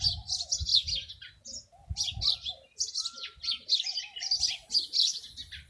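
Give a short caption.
A chorus of small birds chirping rapidly and continuously.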